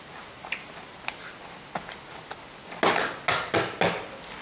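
Hand punching down and degassing risen whole-wheat sourdough dough in a glass bowl: a few faint ticks, then a quick run of about five sharp, sticky slaps about three seconds in.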